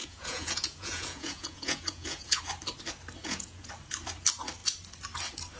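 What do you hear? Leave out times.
Close-up chewing of a mouthful of rice and stir-fried food, a dense, irregular run of sharp clicks and crunches.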